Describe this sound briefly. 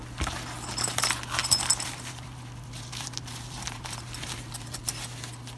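A Cordura nylon map pouch being handled: a zipper pulled, the fabric and its clear waterproof map sleeve rustling and crinkling, with scattered sharp clicks and taps. A faint steady low hum lies underneath.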